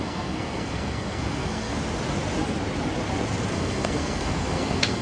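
Steady outdoor background noise, a low rumble like distant road traffic. There is one brief light click near the end.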